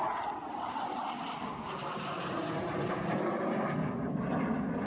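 Hawker Hunter T7 jet flying past, its Rolls-Royce Avon turbojet heard as a loud, broad rushing noise whose pitch slides steadily lower.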